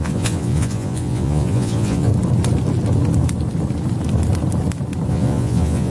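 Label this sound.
campfire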